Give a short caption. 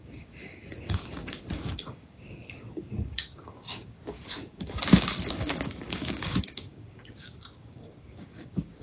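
A child crunching and chewing a crunchy snack in irregular bites.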